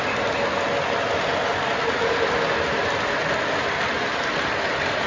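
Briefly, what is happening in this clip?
Several O-gauge electric model trains running around a layout: a steady whir of their motors and the rolling of metal wheels on metal three-rail track.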